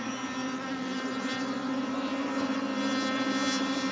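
Radio-controlled racing boats running at speed across the water. The motors make a steady, even-pitched note with many overtones, growing slightly louder toward the end.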